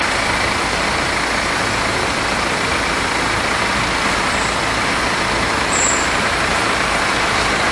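Steady rushing outdoor background noise with no distinct events, and two faint brief high chirps about halfway through.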